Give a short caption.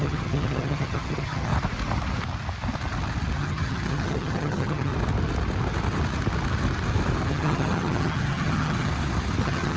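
Steady rumbling road noise and hiss from a car driving on a wet, slushy, snow-covered street, mixed with wind.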